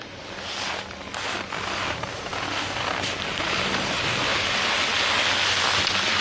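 Wind rushing over the microphone and the hiss of sliding over packed snow, growing steadily louder as speed builds, with a faint low hum underneath.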